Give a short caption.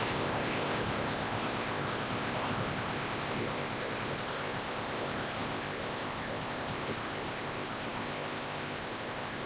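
Mountain stream rushing and splashing over rocks, a steady wash of water noise.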